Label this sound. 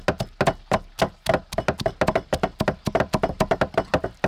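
cleaver chopping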